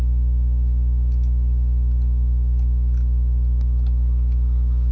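Steady low electrical mains hum with a stack of overtones, the loudest thing heard, with a few faint computer-mouse clicks scattered through it.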